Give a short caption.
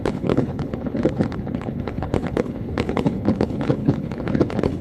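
Fireworks display: a rapid, unbroken run of bangs and crackling bursts as shells go off one after another.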